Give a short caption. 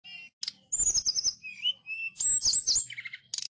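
Male hill blue flycatcher (sulingan gunung) singing loudly: fast runs of clear whistled notes that slide up and down in pitch, in phrases separated by short pauses.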